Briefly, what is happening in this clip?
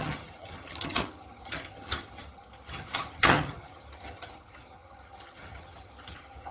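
Kitchen counter handling sounds: a knife and a plastic food tray worked by latex-gloved hands, giving irregular clicks, taps and crackles.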